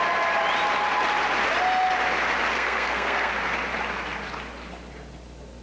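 Audience applauding and cheering, dying away about four and a half seconds in.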